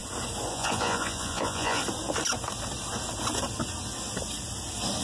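New cabin air filter being handled and slid into its plastic housing in a 2014 Toyota Corolla: scratchy rubbing of the filter against plastic with a few sharp clicks and taps, the loudest about one and a half seconds in.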